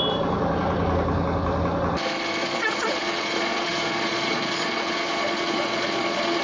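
Homemade lathe running with its power feed engaged: a steady motor whine with the mechanical noise of the gears and lead screw driving the saddle. Two sharp clicks a little after two and a half seconds in.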